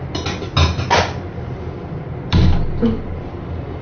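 A few sharp knocks and clatters of kitchen pots and utensils being handled, in quick succession about a second in, then a single loudest bang about two and a half seconds in and a lighter knock just after.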